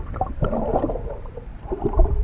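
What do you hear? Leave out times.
Muffled underwater sound from a camera held below the surface while snorkeling: water gurgling and sloshing, with irregular low surges and small clicks.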